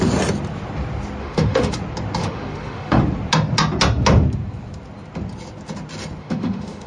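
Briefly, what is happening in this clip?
Steel pry bar knocking and scraping against the rusted sheet metal of a Ford F-250 Super Duty bed as it is worked into the seam to split the crossmember from the floor at its drilled-out spot welds. It comes as bursts of rapid sharp taps.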